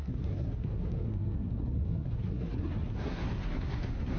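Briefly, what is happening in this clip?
Strong wind buffeting the microphone in a heavy low rumble, over small waves washing and breaking against a sea wall.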